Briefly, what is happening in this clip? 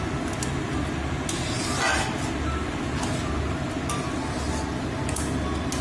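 Metal spoon clinking and scraping against a metal kadai while stirring thick spinach paste as it is cooked down.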